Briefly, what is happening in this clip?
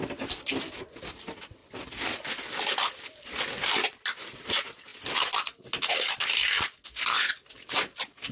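Black insulation tape being pulled off its roll and wound around a split AC's bundled copper pipes, cable and drain hose. Quieter rustling and handling come first.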